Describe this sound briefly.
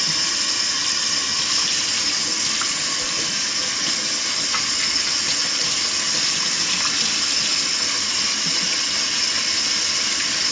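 Water running steadily from a faucet into a sink.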